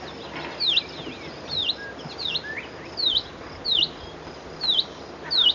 Truro Mocking Bird, Truro, Ma, Cape Cod
Truro Ma, Cape Cod, Mocking Bird